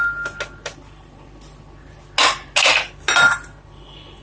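Cookware clinking as curry is served from a pan into a serving bowl: a few light taps, then three louder ringing clinks about half a second apart.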